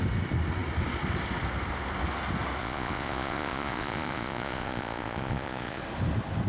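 Electric locomotive hauling a loaded freight train on approach, running steadily, with heavy wind buffeting on the microphone in gusts just after the start and again near the end.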